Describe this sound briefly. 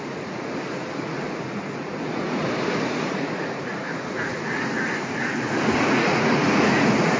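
Ocean waves and the wash of the sea, with wind buffeting the microphone.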